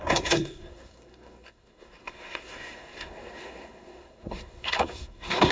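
Cleaning rod with a folded paper patch on its jag being pushed down a shotgun barrel: dry rubbing and scraping of the patch in the bore, with louder handling noises near the start and near the end.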